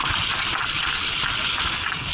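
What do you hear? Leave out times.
Dry fallen leaves crunching and rustling on a forest trail, full of irregular crackles, with scattered low knocks.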